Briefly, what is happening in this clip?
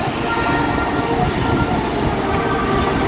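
Steady low rumble of the Regal Princess cruise ship's engines and thrusters as it manoeuvres away from the quay, with a few faint steady whining tones above it. The rumble grows slightly louder.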